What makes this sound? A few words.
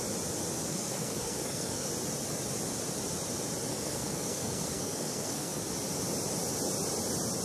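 waterfall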